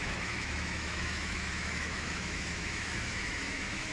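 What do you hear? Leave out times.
High-pressure spray wand at a self-serve car wash spraying a car.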